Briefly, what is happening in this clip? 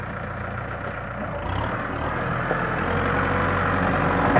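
Kubota M6040 SU tractor's four-cylinder diesel engine running steadily while its front blade pushes soil.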